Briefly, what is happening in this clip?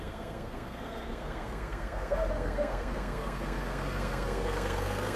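City street traffic noise.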